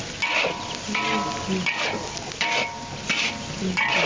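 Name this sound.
stir-frying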